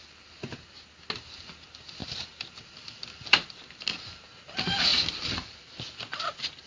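Close rustling and scattered light clicks of a kitten's fur and a blanket brushing against the phone microphone, with a louder stretch of scuffling about five seconds in.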